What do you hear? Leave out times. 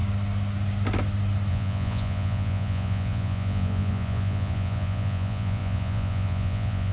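Chopped chicken sizzling in a nonstick frying pan as a wooden spatula stirs and scrapes it, with scattered sharp taps of the spatula against the pan.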